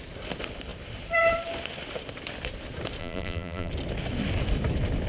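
Mountain bike rolling over a leaf-covered dirt trail: tyre rumble with scattered clicks and rattles, growing louder toward the end. About a second in, a brief high squeal cuts through.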